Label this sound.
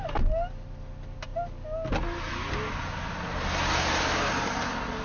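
car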